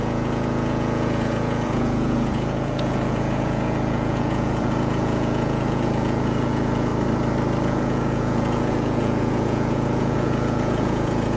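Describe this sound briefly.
Riding lawn mower's engine running steadily at an even pitch while the mower drives across the lawn.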